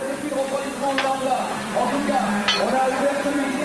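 Pit-stop work on an endurance racing motorcycle: two sharp metallic clinks from the crew's tools, about a second in and again near three seconds in, over a steady background of voices.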